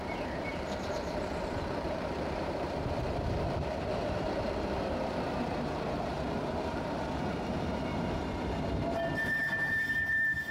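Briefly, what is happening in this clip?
Alstom Citadis trams on street track: first a tram moving away from a stop with low rumble and running noise.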